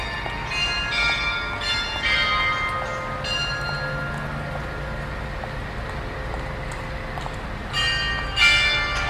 Bergisch Gladbach, Deutschland - Bergisch Gladbach - noon city bells
Outside near the local market place - the sound of a public automatic city bell and the noon church bells. Passengers walking by on the cobblestone pavement.
soundmap nrw - social ambiences and topographic field recordings